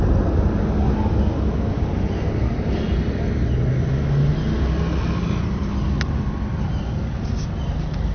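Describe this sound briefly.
Street traffic noise.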